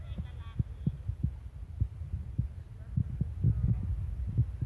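Irregular low thumps over a steady low rumble on the microphone, with faint voices in the background.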